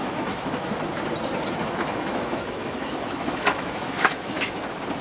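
Steady running noise of a moving passenger train heard inside a carriage, a continuous rumble and clatter of the wheels, with a few sharp clicks about three and a half seconds in.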